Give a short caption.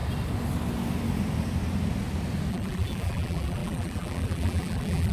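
Steady traffic noise of dense city traffic, cars and motorcycles streaming along a multi-lane avenue.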